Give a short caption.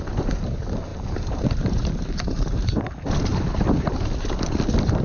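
Mountain bike descending a dirt trail at speed: wind rushing over the camera microphone, tyres rolling over dirt and roots, and the bike rattling and knocking over bumps.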